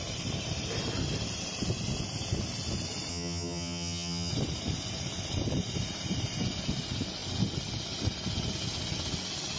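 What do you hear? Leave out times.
Richpeace computerised non-stop sewing machine running steadily as its head stitches a quilting pattern, a fast mechanical chatter under a loud, even hiss.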